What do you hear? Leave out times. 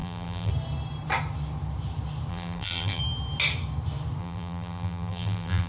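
Stainless steel skillet clinking and knocking as chopped chorizo and a utensil go into it: scattered sharp knocks.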